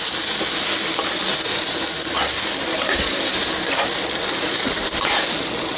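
Masala-coated corn-cob pieces sizzling in a nonstick pan with a steady hiss while a utensil stirs and turns them, with light taps and scrapes on the pan about once a second.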